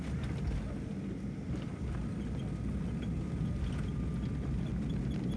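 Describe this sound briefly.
Airliner cabin noise on landing: a steady jet-engine drone with faint high whines.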